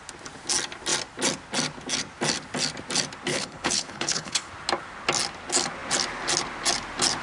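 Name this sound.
ratchet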